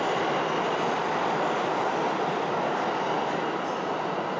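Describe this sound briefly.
New York City subway train running on the rails, its wheels clattering over the rail joints.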